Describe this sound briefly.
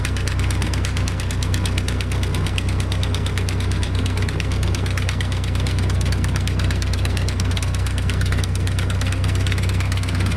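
Massey Ferguson 165 tractor engine running steadily under load while mowing, with the fast even clatter of a finger-bar mower's reciprocating knife cutting grass.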